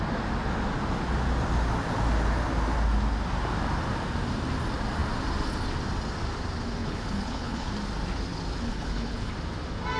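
Street traffic: a steady hum of vehicles with a low engine rumble that swells about two and a half seconds in as a vehicle passes. Near the end comes a short pitched tone, like a brief horn toot.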